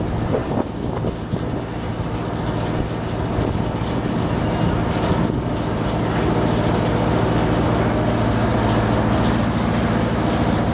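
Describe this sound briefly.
Antique belt-driven circular sawmill running: the large blade spins free over a steady machinery hum.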